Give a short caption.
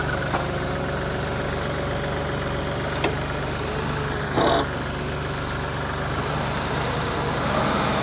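Engines of a Kioti diesel compact tractor and a riding lawn mower running steadily as the tractor drives off and the mower pulls away.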